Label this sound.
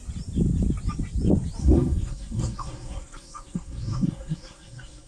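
chicken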